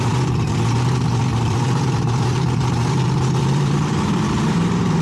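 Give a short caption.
Two-wheel-drive competition pulling tractor's engine running at a fast, loud idle, heard from the cab.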